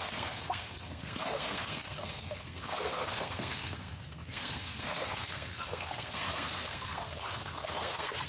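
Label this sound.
water splashing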